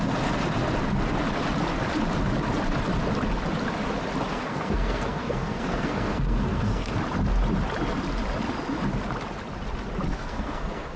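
River water rushing and splashing past a moving canoe, with wind rumbling on the microphone. A few sharp knocks come through, the loudest near the end.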